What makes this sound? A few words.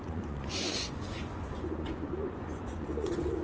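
pigeon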